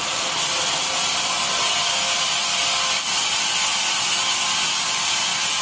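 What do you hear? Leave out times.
Sawmill band saw running and cutting lengthwise through a large mahogany log: a steady high hiss from the blade with a low motor hum beneath.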